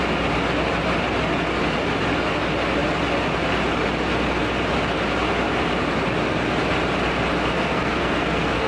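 A fire engine's motor running steadily under a constant rushing noise.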